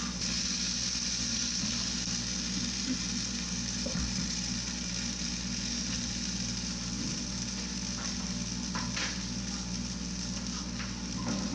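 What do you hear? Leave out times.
Omelette frying in an oiled non-stick pan.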